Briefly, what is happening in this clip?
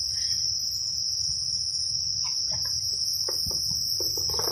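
Steady high-pitched insect trill, a continuous chorus of crickets or similar insects in the grassland.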